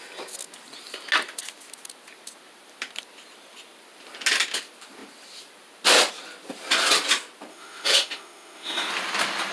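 A few sharp knocks and clatters, then near the end the steady running noise of an HO-scale model train starting up on the layout track.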